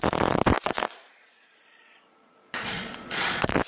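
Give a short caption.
MIG welder laying short welds on steel square tubing.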